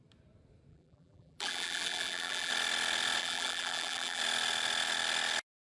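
Homemade electric air pump, driven by a 12V DC motor, running steadily with a buzzing whine while it pumps air into a motorcycle tyre; it starts about one and a half seconds in and cuts off suddenly about four seconds later.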